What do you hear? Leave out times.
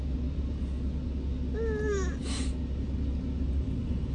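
Steady low rumble of automatic car wash machinery heard from inside the car's closed cabin.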